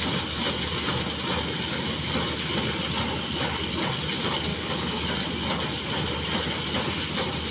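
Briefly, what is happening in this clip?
Combine harvester running steadily at close range, its engine and threshing works going continuously as the reel header moves over the sunflower heads to pick them up.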